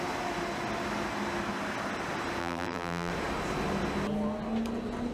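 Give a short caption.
Danhai light rail tram passing close along the platform: steady rolling noise of wheels on rail, with faint motor tones sinking in pitch.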